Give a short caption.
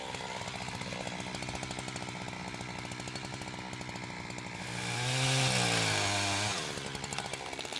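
Two-stroke chainsaw cutting into the base of a tree being felled.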